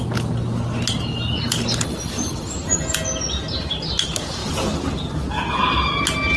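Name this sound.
rooster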